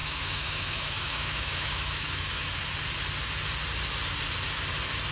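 Hot-air plastic welder blowing compressed air through its heated nozzle: a steady, even hiss.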